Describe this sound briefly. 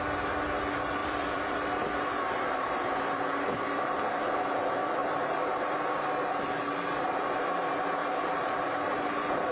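Car cruising at steady road speed, heard from inside the cabin: an even drone of engine and road noise with a few steady tones and no change in pace.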